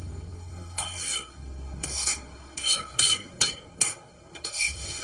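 Metal spoon clinking and scraping against a ceramic bowl while scooping noodles and rice: a run of short, sharp clinks, most of them between about one and a half and three and a half seconds in.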